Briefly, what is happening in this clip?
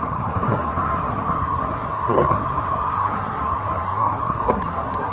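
Motorcycle riding at a steady speed: engine and road noise with wind rushing over the microphone and a steady hum.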